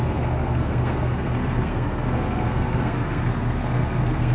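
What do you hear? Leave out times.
Cummins ISB inline-six turbo diesel in a medium-duty dump truck idling steadily.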